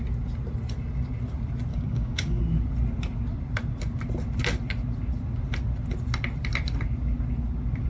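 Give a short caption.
Kittens batting at a plastic ball-track tower toy.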